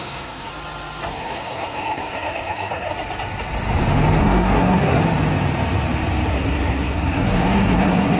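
Mack LE refuse truck's natural-gas engine running, with a brief hiss of air right at the start. It is revved up and back down twice, at about three and a half and about seven and a half seconds in, and the sound cuts off shortly before the end.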